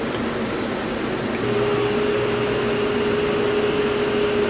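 Electric can opener motor running with a steady hum, cutting open a tin can; the hum starts about two seconds in and stops near the end. A steady fan-like noise runs underneath.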